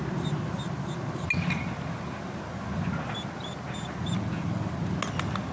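Open-air ambience with a low rumble of wind on the microphone and faint, repeated high chirps, broken by a sharp click about a second in and a smaller click near the end.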